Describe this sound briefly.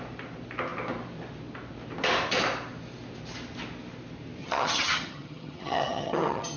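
Steel door hinge pin being driven back down through the hinge knuckles with a metal tool, metal striking metal.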